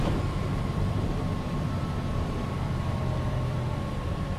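MAN NG 313 articulated bus's diesel engine running, heard from inside the bus, with a steady whine above the engine note. A short knock sounds just after the start.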